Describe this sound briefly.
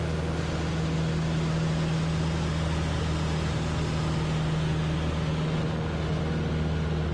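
Van's RV-8 single piston engine and propeller droning steadily in flight, a deep even hum over a steady rush of noise.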